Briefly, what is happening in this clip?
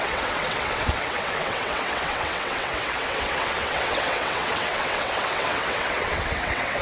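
Shallow rocky stream rippling and babbling over stones and fallen branches: a steady rush of running water.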